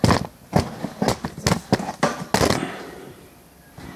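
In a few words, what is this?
handling noise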